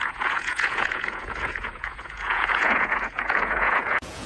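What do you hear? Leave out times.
Storm wind and rain, with gusts buffeting the microphone.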